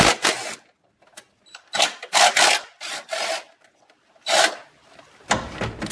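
A ratchet and socket loosening the bolts that hold down a battery tray, heard as several short bursts of ratcheting with pauses between them and a sharp click near the end.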